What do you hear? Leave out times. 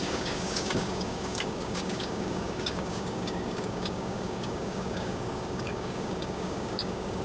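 Chewing and eating sounds, with scattered clicks and short rustles of a takeout container being handled, over a steady low hum of the car's running engine heard from inside the cabin.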